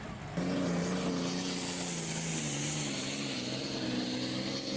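A pulling vehicle's engine running at a steady speed with a strong high hiss over it, its pitch dipping slightly partway through. About half a second in the sound jumps abruptly from a quieter engine idle to this louder run.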